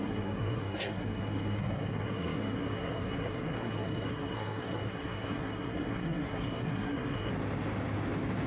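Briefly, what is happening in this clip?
Steady road and engine noise of a vehicle driving along a highway.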